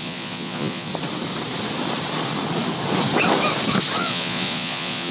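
Wind rushing over the microphone and the steady hiss of a snow tube sliding fast down a snowy hill. A brief cry cuts in about three seconds in.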